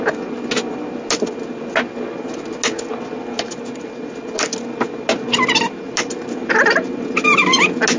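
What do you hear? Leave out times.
Chef's knife cutting broccoli florets on a plastic cutting board: irregular sharp taps of the blade striking the board, with a few short squeaks as the stems are sliced.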